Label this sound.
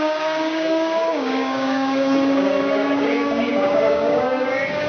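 rotary engine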